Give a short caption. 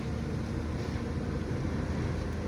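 Car engine and road noise heard from inside the cabin while driving a winding road.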